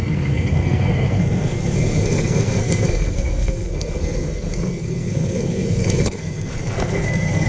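A vehicle running: a steady low rumble with a faint high whine above it.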